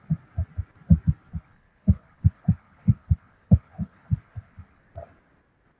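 Stylus tapping and dragging on a tablet screen while handwriting numbers: a quick, irregular string of soft, dull thuds, about three or four a second.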